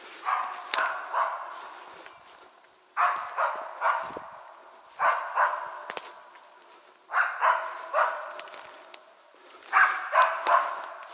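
Laika hunting dog barking steadily in short runs of two or three barks, a new run about every two seconds.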